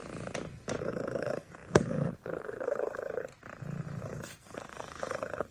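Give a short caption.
Siamese cat purring steadily.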